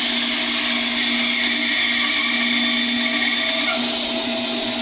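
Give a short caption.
Small benchtop wood band saw running steadily, its blade cutting a curve through a wooden board fed by hand.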